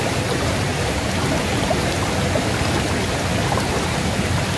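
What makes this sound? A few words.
stream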